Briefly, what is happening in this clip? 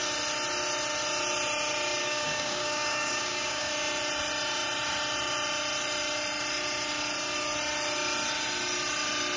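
The hydraulic pump motor of a vertical clothes baler hums steadily.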